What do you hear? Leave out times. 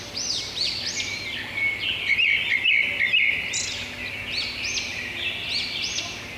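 Several small birds chirping and chattering.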